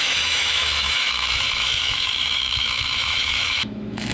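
Angle grinder cutting through a steel tube mount, a loud steady high grinding whine. About three and a half seconds in it cuts off abruptly, and a quieter low steady hum follows.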